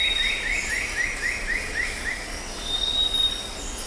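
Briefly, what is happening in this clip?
Tropical rainforest birds calling over a steady high hiss of insects.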